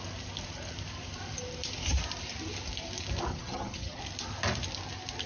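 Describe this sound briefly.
Egg-dipped slices of tikoy (sticky rice cake) sizzling steadily in hot oil in a frying pan, with a few sharp clicks of metal tongs against the dish late on.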